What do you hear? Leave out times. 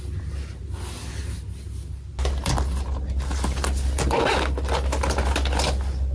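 Rustling and clicking as a clear plastic cosmetics pouch and makeup products are handled and set down on a stone countertop, in a few short clusters.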